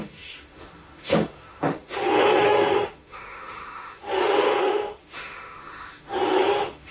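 A clear 24-inch Belbal latex balloon being blown up by mouth: three long, hard breaths pushed into it, each about a second long. Short, sharp gasps of breath drawn in come before and between them.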